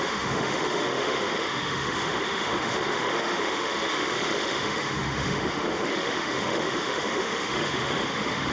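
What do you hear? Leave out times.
Heavy vehicle engines running.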